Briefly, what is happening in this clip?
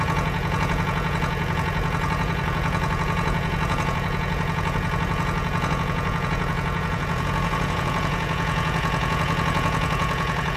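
An engine running steadily at a constant speed, an even drone that does not change.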